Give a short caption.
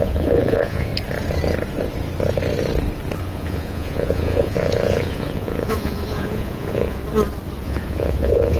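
Domestic cat purring in a steady pulsing rhythm while being stroked, a sign of contentment.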